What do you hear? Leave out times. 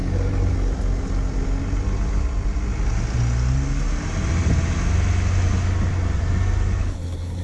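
Mercedes G-Class SUV engine running at low speed with a heavy rumble, its pitch rising and falling as the vehicle crawls over a wooden plank track.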